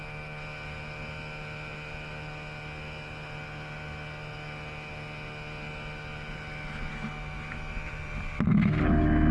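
A steady mechanical hum with several fixed tones, like a running engine. About eight seconds in, a sharp click, then a louder sound swells up near the end.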